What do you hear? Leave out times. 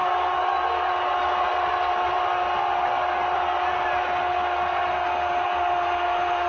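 Radio football commentator's drawn-out goal cry.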